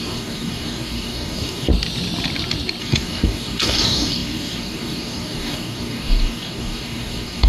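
Hands handling Lego bricks and a block of dice on a tabletop: several separate plastic clicks and knocks. The sharpest comes about three and a half seconds in, and a dull thud follows later.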